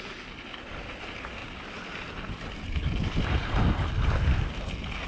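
Wind rushing over the microphone as a mountain bike rolls along a dirt trail, with the rumble of the tyres and bike over the ground growing louder and bumpier from about three seconds in.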